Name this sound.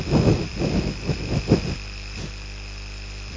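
whiteboard wiping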